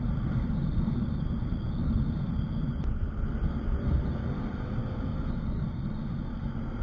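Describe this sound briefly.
Motorcycle riding at about 60 km/h, heard as a steady rush of wind buffeting the microphone, with engine and tyre noise underneath.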